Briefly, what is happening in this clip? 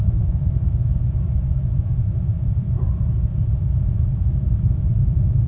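Steady low rumble of wind buffeting an outdoor camera microphone.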